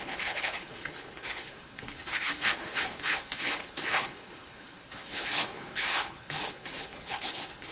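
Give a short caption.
Pencil scribbling and shading on sketchbook paper, a dry scratchy rubbing.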